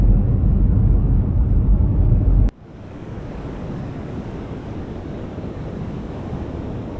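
Road and engine noise inside a moving Nissan car's cabin, a heavy low rumble that cuts off suddenly about two and a half seconds in. After the cut, a steady hiss of wind and sea waves.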